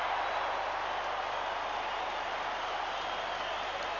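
Stadium crowd cheering and clapping for a goal just kicked, a steady wash of noise with no commentary over it.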